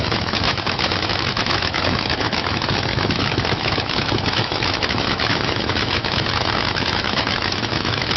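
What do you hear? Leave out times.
Drag racing cars' engines making a dense, crackling racket, recorded at a drag strip.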